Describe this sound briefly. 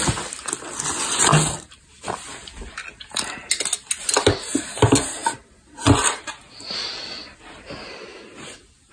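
Scattered clicks, knocks and rustles of a tripod and camera being handled.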